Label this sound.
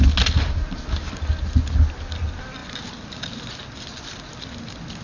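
food handling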